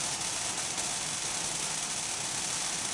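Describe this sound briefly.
Tesla coil discharging a plasma arc between two electrodes submerged in water: a steady, loud hissing crackle, brightest in the high range.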